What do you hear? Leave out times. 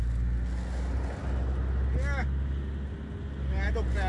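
Steady low rumble of a moving car's engine and tyres heard from inside the cabin.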